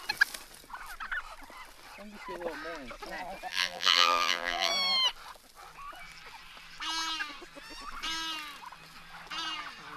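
A mixed flock of chickens and turkeys clucking and calling as feed is scattered among them, with a rooster crowing loudly about three seconds in and shorter calls following.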